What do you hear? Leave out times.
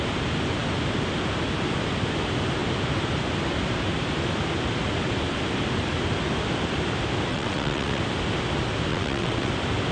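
Wide, tiered waterfall spilling over rock ledges into a shallow river: a steady, unbroken rush of water.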